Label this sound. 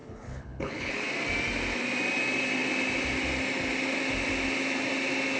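blender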